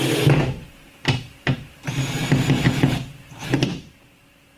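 Cordless drill driving Phillips head screws through a metal mounting bracket into the wall. The motor runs steadily and stops about half a second in, then runs again in short uneven spurts with clicks from about one to four seconds in.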